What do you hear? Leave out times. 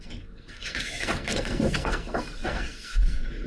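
A hardcover picture book being handled and its page turned: paper rustling and scraping.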